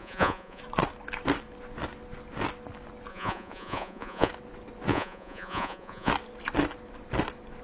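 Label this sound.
ice chewing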